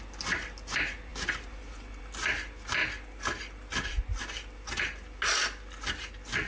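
Kitchen knife slicing a long green sweet pepper into rings on a wooden cutting board: a steady run of sharp taps, about two a second.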